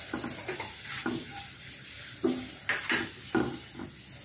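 Cumin seeds, bay leaves and dried red chilli sizzling in hot oil in a kadai: tempering whole spices (tadka). A silicone spatula stirs through them, scraping and knocking against the pan in a handful of short strokes, most of them between about two and a half and three and a half seconds in.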